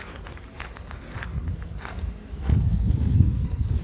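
Footsteps of a person walking, under a low rumble on the microphone that grows louder a little past halfway.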